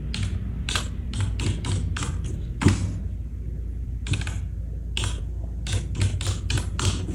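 Typing on a computer keyboard: short runs of keystrokes as a string of digits is entered, with one sharper key strike about three seconds in.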